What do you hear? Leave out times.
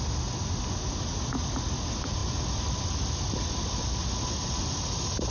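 Steady outdoor ambience of insects chirping, with a faint steady tone through it and a few faint ticks.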